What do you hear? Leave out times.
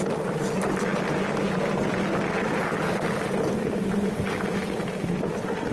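Mountain bike rolling along a dirt forest singletrack: steady tyre noise on the trail with a low hum, and frequent rattles and knocks as the bike goes over roots and bumps.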